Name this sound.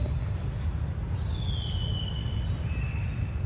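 animal calls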